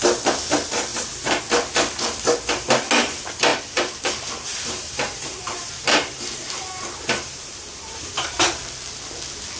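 Spatula pressing and tapping on a rice-flour pitha in a frying pan: a quick run of light taps, about three a second, that thins out after about four seconds and stops about two-thirds of the way through. A faint sizzle of the frying batter continues underneath.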